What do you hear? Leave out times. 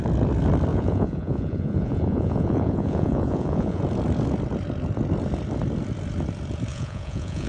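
Piston engine and propeller of a Cub-style STOL bush plane flying low and slow.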